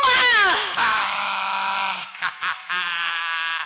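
A woman wailing into a close-held microphone: a wavering, falling scream, then two long, steady cries.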